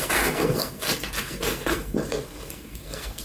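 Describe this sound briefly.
Small knife sawing and slicing through a cardboard parcel wrapped in brown packing tape, in irregular short scraping strokes.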